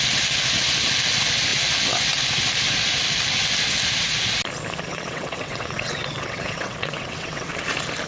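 Pork and arum-leaf curry boiling and sizzling hard in a wok over a wood fire: a steady hiss. About four seconds in it cuts off abruptly to a much quieter background with faint scattered ticks.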